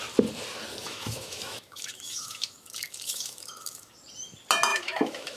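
Water dripping and splattering as it is sprinkled by hand onto rice and grated coconut in a traditional stone wet grinder. About four and a half seconds in comes a sudden louder clatter, then a steady scraping rasp as grinding begins.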